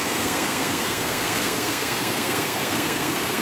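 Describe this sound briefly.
Steady rushing of fast, turbulent water in a large concrete-lined canal running full.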